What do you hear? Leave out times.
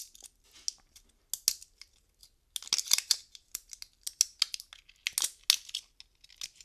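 Plastic shrink wrap being cut and torn off a pair of small drone batteries: a run of short, high tearing and crinkling rasps with sharp clicks in between.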